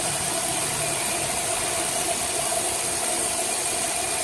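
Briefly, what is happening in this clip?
Horizontal band sawmill running, its band blade cutting lengthwise through a log: a steady machine hum with a constant hiss.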